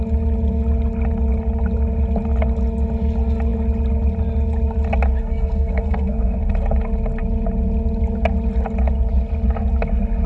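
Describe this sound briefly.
Small boat's motor running at a steady low speed while towing a stand-up paddleboard: an unchanging drone with a steady hum and a heavy low rumble.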